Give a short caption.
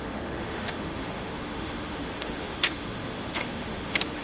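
Outdoor ambience: a steady hiss with irregular sharp clicks and a few faint, short, high chirps.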